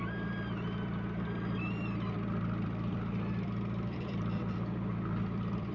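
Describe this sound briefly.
JCB 3DX backhoe loader's diesel engine running steadily under load while it digs soil and swings to dump it into a tractor trolley, heard close from the operator's seat.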